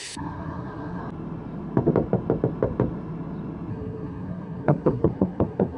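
Two bursts of quick knocking, about seven knocks a second, each lasting about a second: one about two seconds in and another about five seconds in. A low steady background sits between them.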